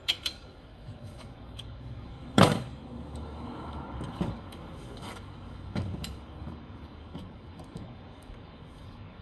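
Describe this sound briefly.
Scattered clicks and knocks of strimmer parts being handled and fitted together during assembly.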